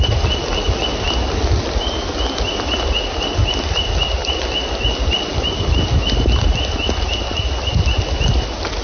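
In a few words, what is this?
animal call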